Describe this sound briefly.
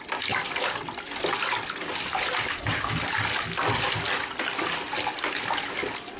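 A hand working a knee pad under soapy water in a plastic bucket, giving uneven sloshing and splashing.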